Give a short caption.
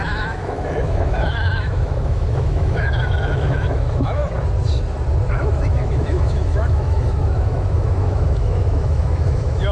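Wind rumbling on the microphone of a camera mounted on a swinging Slingshot ride capsule, with men laughing and calling out without clear words now and then.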